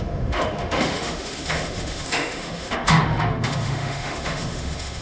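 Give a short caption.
Stick (arc) welder crackling and sizzling as a rod is run along a cracked bracket on a cargo truck's frame, in runs with short breaks.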